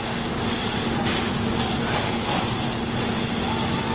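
Steady hiss of a fire hose spraying water onto a burned-out car, over the steady hum of an engine running.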